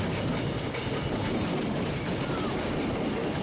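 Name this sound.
train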